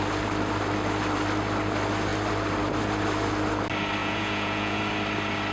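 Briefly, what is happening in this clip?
Wood campfire crackling, with a few sharp pops.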